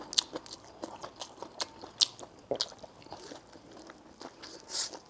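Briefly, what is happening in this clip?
Chewing a mouthful of Chinese spring pancake rolled around stir-fried shredded potato and roast duck: many short, irregular crunchy clicks and smacks.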